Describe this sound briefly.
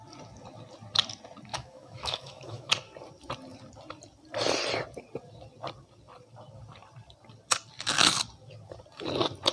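Close-miked eating with the hand: fingers mixing and squishing rice with dal and vegetables on a steel plate, and chewing with crunchy bites, heard as many sharp clicks and crunches with a few longer, louder noises.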